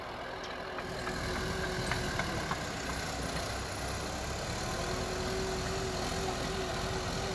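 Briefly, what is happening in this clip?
Heavy diesel engines of a Caterpillar bulldozer and excavator running under load as they push a broken-down bulldozer.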